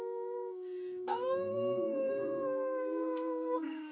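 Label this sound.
dog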